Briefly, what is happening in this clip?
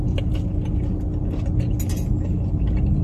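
Close-up chewing of a buttermilk biscuit: many soft, irregular mouth clicks over a steady low hum.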